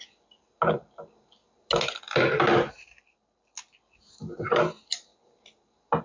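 Thin wooden skewers pushed through a cabbage wedge being bent and snipped off with kitchen scissors: a series of short, sharp cracks and snips at irregular intervals.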